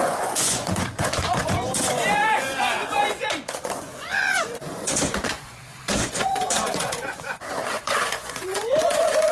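Sharp clacks and thuds of skateboards popping and landing, repeated irregularly, with voices shouting and chattering between them.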